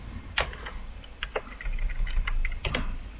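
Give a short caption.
Typing on a computer keyboard: separate key presses in short, irregular runs with brief pauses between them.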